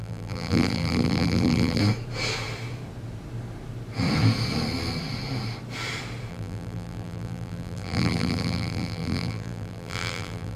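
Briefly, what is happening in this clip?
A man snoring.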